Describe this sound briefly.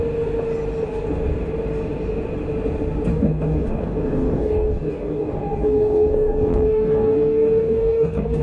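Alstom Citadis 402 tram running at speed, heard from inside the car: a steady rumble of wheels on rail under the electric traction whine.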